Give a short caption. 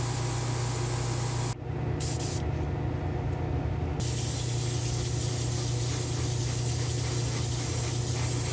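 Airbrush spraying paint: a steady hiss of compressed air and atomised paint over a constant low hum.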